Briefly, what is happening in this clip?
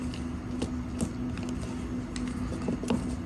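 Small scattered clicks and taps of hands and a tool on the NVMe SSD and its PCIe adapter card as the drive is seated and secured, three of them sharper than the rest, over a faint steady hum.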